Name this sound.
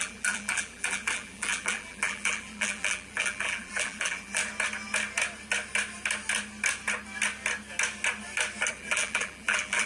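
clapping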